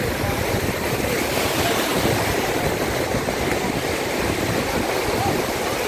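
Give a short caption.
Small surf waves breaking and washing up a sandy shore, a steady rushing wash, with wind gusting on the microphone.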